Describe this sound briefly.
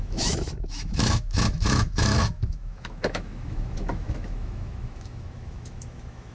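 Cordless driver driving 1¼-inch drywall screws through plywood into a 2x4 corner brace, in three bursts.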